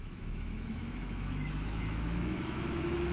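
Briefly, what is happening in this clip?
Cummins ISBe four-cylinder diesel of an Agrale MT12.0 LE midibus under way.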